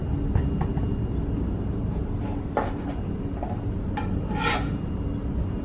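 Chef's knife cutting strawberries on a plastic cutting board: a few scattered knocks of the blade against the board, the sharpest just before the three-second mark, and a short scrape a little later, over a faint steady hum.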